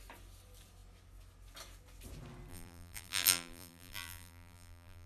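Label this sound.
cordless drill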